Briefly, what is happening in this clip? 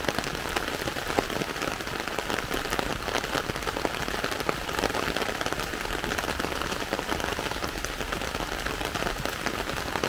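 Heavy rain falling on a wet road and pavement: a steady, dense hiss of many small drop impacts.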